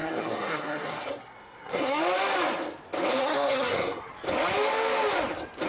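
Brushless electric motor of a fast electric RC boat, out of the water, running steadily and then revved up and down by its speed control again and again, each rev a whine that rises and falls in pitch, with short drops between.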